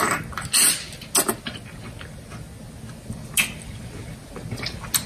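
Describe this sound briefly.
Close-miked eating of lobster in seafood-boil sauce: wet sucking and chewing, with scattered sharp clicks and crackles as the shell is picked apart by hand.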